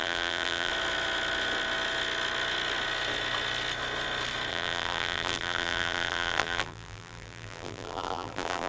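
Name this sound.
espresso machine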